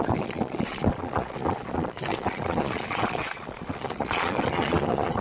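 Choppy seawater splashing irregularly against the hull of a small outrigger fishing boat, with wind buffeting the microphone.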